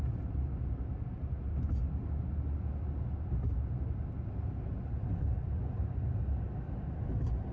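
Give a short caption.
Steady low rumble of a car driving at highway speed, heard from inside the cabin: tyre and engine noise, with a few faint ticks.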